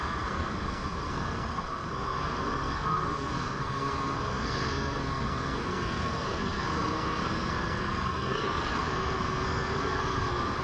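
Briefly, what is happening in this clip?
Jet ski engine running steadily at speed, its pitch wavering slightly up and down, over rushing water.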